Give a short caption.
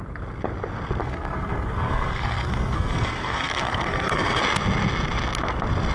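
Fireworks display going off: scattered sharp bangs and crackles, some in quick clusters, over a steady low rumble, heard from inside a car.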